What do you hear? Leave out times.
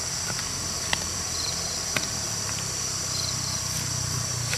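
Steady high-pitched trilling of crickets and other field insects.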